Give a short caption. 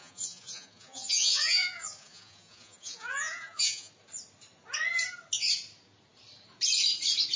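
Lovebirds calling.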